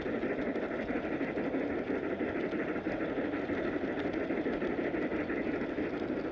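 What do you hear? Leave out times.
Miniature ride-on train rolling along its track: a steady rumble of wheels on rail, with faint scattered clicks.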